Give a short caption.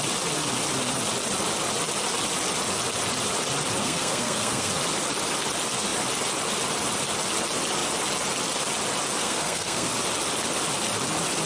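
A steady, even hiss of falling rain with no breaks or changes: a constant background noise track.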